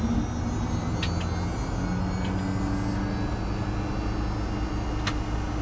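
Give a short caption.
Fokker 100's rear-mounted Rolls-Royce Tay turbofans heard from inside the cabin, running with a steady drone and whine.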